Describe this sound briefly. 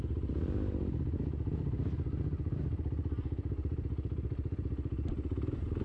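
Enduro dirt bike engine running steadily, its pitch wavering a few times as the throttle changes.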